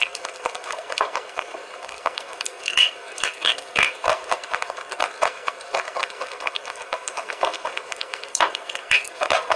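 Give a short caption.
Close-up crunching of baked clay being chewed: dense runs of sharp cracks and crackles, broken by a few short pauses.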